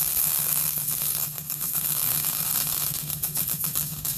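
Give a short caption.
MIG welder arc crackling and hissing steadily as a new steel section is welded onto a rusty exhaust pipe.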